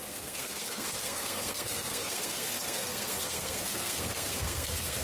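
Steady rain falling on a street and pavement, a dense hiss of drops that fades up over the first second. A low rumble swells near the end.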